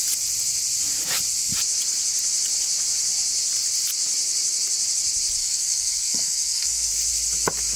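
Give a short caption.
A steady, high-pitched chorus of insects.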